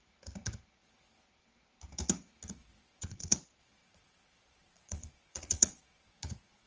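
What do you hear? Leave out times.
Typing on a computer keyboard.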